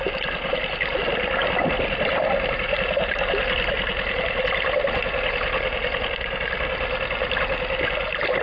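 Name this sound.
boat engine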